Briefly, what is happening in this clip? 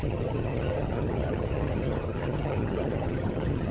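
Flash-flood debris flow of muddy water and rocks rushing across the highway, a loud, steady churning rumble heard from inside a vehicle's cabin.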